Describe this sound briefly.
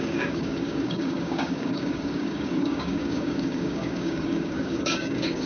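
Commercial wok range: a steady rush of running water and burner noise while a wet wok is scrubbed out, with a few sharp metal clinks of woks and ladle.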